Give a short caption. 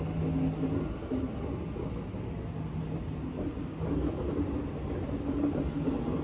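Double-deck electric suburban passenger train running past along the platform.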